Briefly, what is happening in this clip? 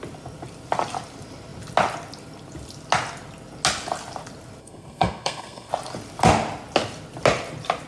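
Wooden serving utensils knocking against plastic mixing bowls as cubes of chicken and chopped vegetables are tossed in marinade.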